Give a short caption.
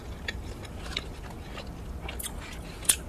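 Close-up biting and chewing of a fried hot dog topped with crunchy garlic flakes: scattered crisp crunches and wet mouth sounds.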